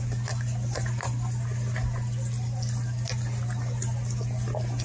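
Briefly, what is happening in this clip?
A dog licking and gnawing at a hard iced dog cookie.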